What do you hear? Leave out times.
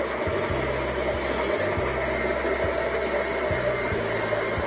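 Electric coffee grinder running steadily, grinding coffee beans at a fine espresso setting as the grounds fall into its clear catch container.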